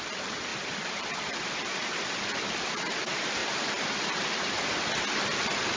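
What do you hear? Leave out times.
Shallow stream rushing over rocks.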